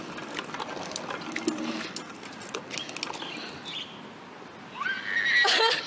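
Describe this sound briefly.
Scuffs and knocks from a hand-held phone camera being jostled.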